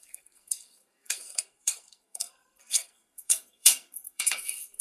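A metal spoon scraping and clinking against an iron griddle and a stainless-steel mixer-grinder jar as roasted tomatoes are pushed into the jar: a series of sharp scrapes and clinks, the loudest a little before four seconds in.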